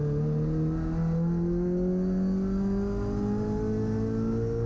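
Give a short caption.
Toyota GT86 CS Cup race car's flat-four engine heard from inside the cabin under hard driving. It holds a high, nearly steady note.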